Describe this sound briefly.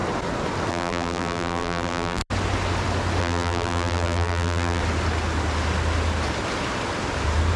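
Small mountain creek rushing steadily.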